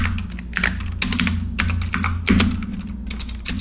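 Typing on a computer keyboard: a run of quick, irregular keystrokes as a short phrase is entered.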